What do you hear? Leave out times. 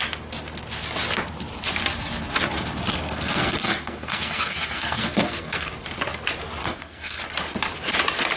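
Masking tape being peeled off painted foam while the newspaper masking crinkles and rustles as it is pulled away, in an irregular run of small crackles and tearing sounds.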